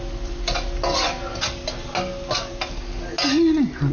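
Cooking utensil scraping and knocking against a pan while stirring garlic sautéing in butter and oil, with a sizzle underneath. There are repeated sharp strokes, the loudest about three and a half seconds in.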